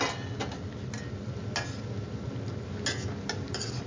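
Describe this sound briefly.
Radish-and-anchovy braising liquid simmering in a pan on the stove, with scattered sizzling pops and light clicks over a steady low hum.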